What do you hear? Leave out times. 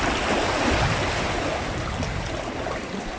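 Sea surf washing among coastal rocks: a steady rushing noise.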